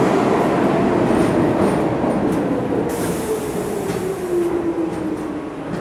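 New York City subway train slowing along the platform: the rumble of wheels on rail, with the electric motors' whine falling steadily in pitch as it brakes.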